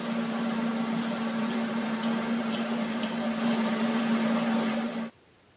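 A steady machine hum over a faint hiss, with a few faint light clicks; it cuts off suddenly about five seconds in.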